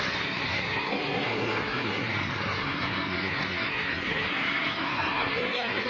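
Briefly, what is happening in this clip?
Road traffic passing at a street crossing.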